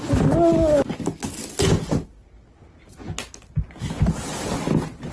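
Cardboard shipping box being pulled and worked open by hand: scraping and rustling of cardboard with a few sharp knocks, the loudest about one and a half seconds in.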